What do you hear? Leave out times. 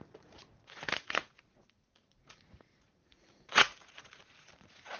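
Packaging handled by hand.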